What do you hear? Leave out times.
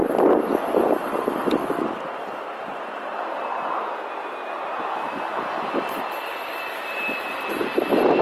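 Emirates Boeing 777 on short final passing low overhead with its landing gear down.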